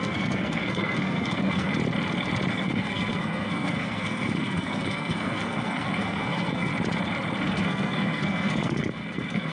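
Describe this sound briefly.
Longboard wheels rolling steadily on pavement, a continuous rumble with a whine over it, broken by occasional sharp knocks.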